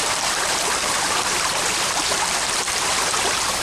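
A creek running steadily, an even rush of flowing water.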